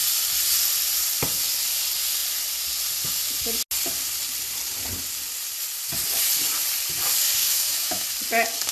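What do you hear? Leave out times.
Onions, bell peppers and chillies sizzling in a non-stick frying pan while being stir-fried, with the wooden spatula scraping and tapping against the pan now and then.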